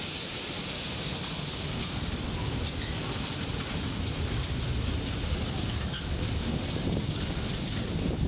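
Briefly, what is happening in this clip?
A long intermodal freight train's container flat wagons passing close by: a steady rumble of steel wheels on rail with some clatter of wheels over the track.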